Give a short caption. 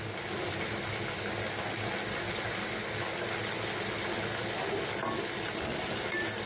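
Chopped onion and capsicum sizzling in hot oil in a metal kadai, with fresh curry leaves just dropped in, while a metal spatula stirs and scrapes the pan.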